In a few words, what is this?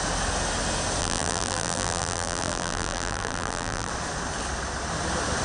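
car engine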